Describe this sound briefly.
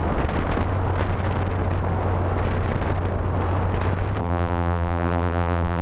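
Wind rushing over the onboard GoPro of a HobbyKing SkyEye FPV plane in flight, with the steady low hum of its electric motor and propeller underneath.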